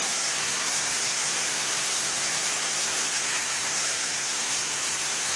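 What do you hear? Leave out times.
Heavy rain pouring steadily onto trees and foliage, a dense, even hiss with no letup.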